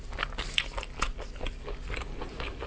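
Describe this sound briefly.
Close-miked eating of braised ribs: wet biting and chewing with many sharp crackly clicks as meat is torn from the bones.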